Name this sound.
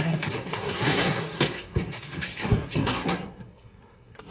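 engine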